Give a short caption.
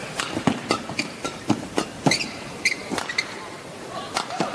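Badminton rally: sharp cracks of rackets striking the shuttlecock and players' footwork on the court, with short high squeaks of shoes on the court floor, over the hum of a large arena crowd.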